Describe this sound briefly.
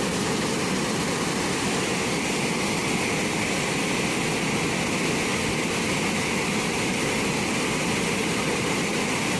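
Turbulent river water pouring steadily through the open sluice gates of a barrage.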